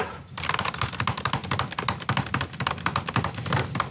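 Typing on a MacBook laptop keyboard: a quick, irregular run of key clicks that starts about half a second in.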